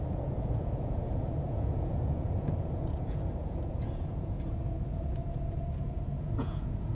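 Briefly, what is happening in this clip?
Dubai Metro train cabin while the train runs along the elevated track.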